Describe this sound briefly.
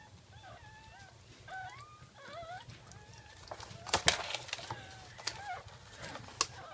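Newborn Jack Russell puppies squeaking and whimpering: many short, high, wavering cries, overlapping.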